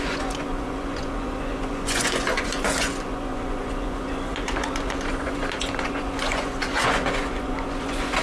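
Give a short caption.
Scattered small clicks and rustles of a person handling styrofoam takeout containers and a game controller while eating, over a steady faint hum.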